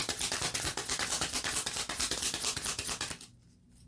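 A deck of tarot cards being shuffled by hand: a fast run of light card clicks that stops about three seconds in.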